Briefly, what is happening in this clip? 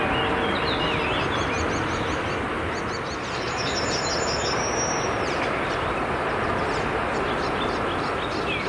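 Small birds chirping and trilling over a steady outdoor background noise.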